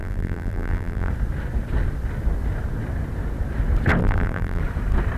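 Quest velomobile rolling over rough pavement with a steady rumble of road and wind noise; about four seconds in, a single sharp bang as the left wheel drops violently into a pothole, the hit that pinch-flats the inner tube (a snakebite), followed by a couple of smaller knocks.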